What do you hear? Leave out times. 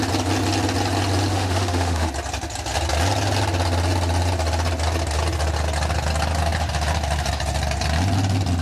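Ford sand drag truck's engine running loud. It idles with its pitch stepping up and down several times as the throttle is blipped while the truck is driven down off a trailer.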